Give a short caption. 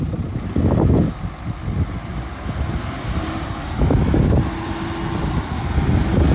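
Heavy diesel dump truck engine running and revving unevenly as the truck manoeuvres and its hydraulic hoist raises the loaded tipper bed.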